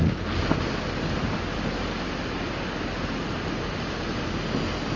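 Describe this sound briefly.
Steady rush of wind and sea water.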